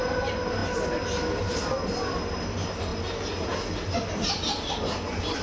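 Steady running noise of an ED4M electric suburban train heard from inside the carriage at speed: a continuous low rumble of wheels on the rails.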